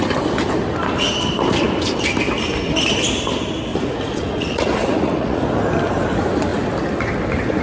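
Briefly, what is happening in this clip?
Tennis rally on an indoor hard court.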